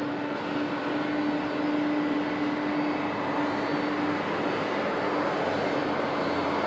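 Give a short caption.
Boeing 777-200 twin-jet airliner's engines running with a steady hum and one steady tone.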